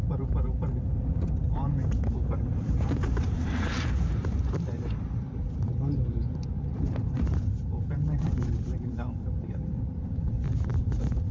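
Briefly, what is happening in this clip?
Cabin noise of a moving vehicle: a steady low rumble of engine and tyres on a rough road surface.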